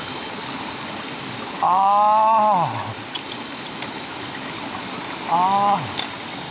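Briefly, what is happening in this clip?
Frogs calling at night: about ten short calls at irregular intervals.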